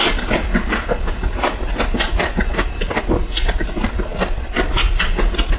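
Chewing a mouthful of frozen ice-cream bar: a dense run of irregular crunching clicks over a steady low rumble.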